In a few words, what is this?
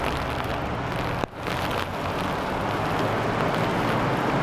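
rain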